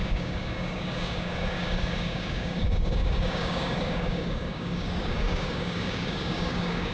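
Boeing 717's rear-mounted jet engines running at taxi power, a steady hum with a thin high whine. A brief low rumble about two and a half seconds in.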